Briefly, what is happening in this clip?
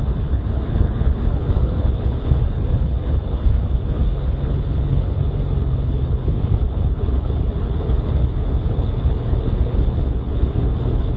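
Steady rumble of a car driving along a paved road: tyre and wind noise with a faint engine hum underneath.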